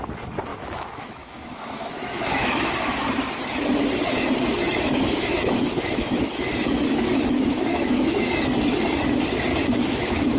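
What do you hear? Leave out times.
Electric trains running on the tracks close by.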